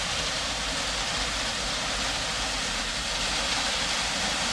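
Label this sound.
dump truck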